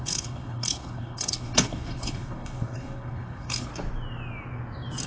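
Ratchet wrench being turned on a car battery's terminal clamp nut, giving short bursts of ratcheting clicks at irregular intervals, most of them in the first three seconds, as the terminal is tightened.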